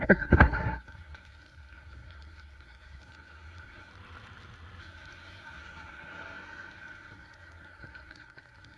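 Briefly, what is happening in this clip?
Skiing down a groomed piste: edges scraping over packed snow, with wind rumbling on the microphone of a body-mounted camera.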